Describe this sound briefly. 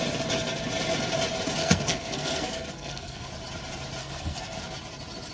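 Car engine and road noise heard inside the cabin as the car rolls forward at low speed.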